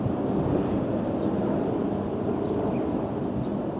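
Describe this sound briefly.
Steady low rumble of road traffic.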